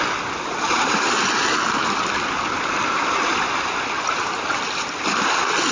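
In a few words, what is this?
ocean waves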